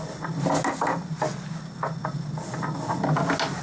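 Irregular light taps and clicks on a wooden bench top, a dozen or so over four seconds, over a steady low hum.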